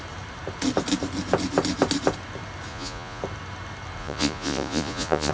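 Small hand pumpkin-carving saw cutting through a pumpkin's rind and flesh in short up-and-down strokes, a run of quick scraping rasps, then a pause, then a second run.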